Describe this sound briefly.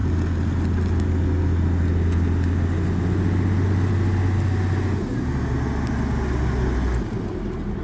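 Caterpillar 980G wheel loader's diesel engine running as the loader drives.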